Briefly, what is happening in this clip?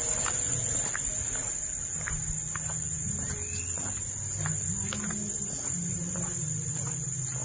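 Steady high-pitched chorus of insects trilling without a break.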